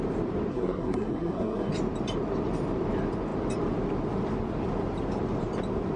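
Steady low rumbling airliner cabin noise in flight, the jet engines and airflow heard from inside the cabin, with a few faint light clicks. It drops out for an instant near the end.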